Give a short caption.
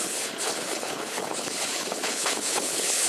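Passenger train running on the rails, heard from an open carriage window: a steady rush of wheel and air noise with frequent sharp clicks from the track, and a faint high squeal at times.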